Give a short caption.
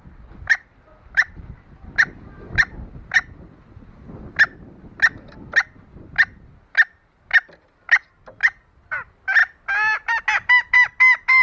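Female green junglefowl calling to draw a male.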